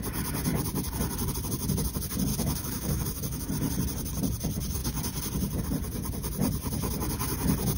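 Graphite pencil shading on sketchbook paper: a faint scratching of small, quick, repeated strokes as the lead is worked round in little circles.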